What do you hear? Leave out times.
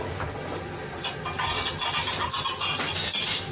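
Napa cabbage and mushroom soup coming to the boil in a large aluminium pan, bubbling and hissing, with a few sharp clicks.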